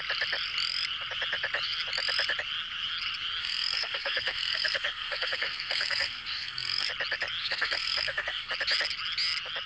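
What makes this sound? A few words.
frog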